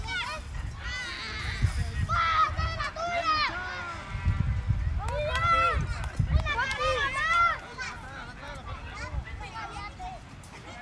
Little league game, el complejo deportivo
A game of baseball
Guatemala, 10 July 2010